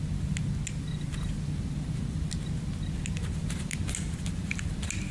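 Light, irregular clicking from the internals of a CAV diesel injection pump as its drive shaft is turned by hand: the pumping mechanism sliding back and forth now that it has been freed up. A few clicks come early, then they come more often over the last couple of seconds.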